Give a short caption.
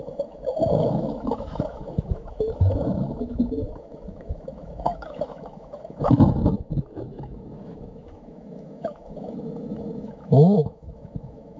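Muffled underwater sound picked up by a camera below the surface: a low, dull wash of water movement.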